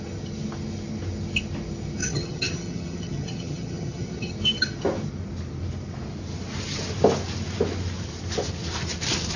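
Scattered light clinks and taps, like dishes and glassware being handled, over a low steady hum, with a stretch of rustling handling noise near the end.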